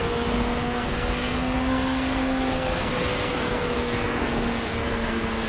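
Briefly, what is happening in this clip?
Yamaha XJR1300's inline-four engine running at road speed under a heavy rush of wind on the microphone.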